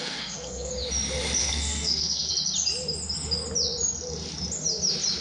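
Wild birds singing: quick bursts of high chirping and trilling songbird notes over a low, repeated cooing, with a faint steady low rumble underneath.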